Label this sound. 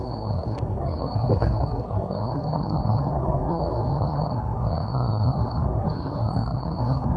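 cricket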